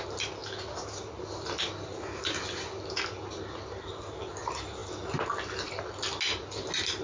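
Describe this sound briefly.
Wet eating sounds from two people eating rice and curry with their fingers: chewing, lip smacks and fingers squishing rice on plastic plates, heard as scattered small clicks.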